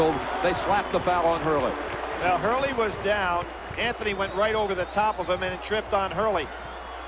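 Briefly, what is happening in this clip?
Basketball bouncing on a hardwood court, short repeated thuds, over the murmur of an arena crowd.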